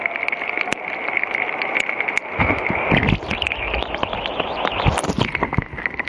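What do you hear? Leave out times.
Heavy rain falling on the river as a steady hiss, with raindrops striking the camera as many sharp ticks.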